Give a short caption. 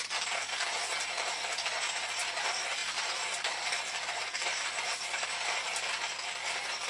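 Rhinowares hand coffee grinder cranked at an even speed, its burrs steadily crunching through whole coffee beans at the finest grind setting.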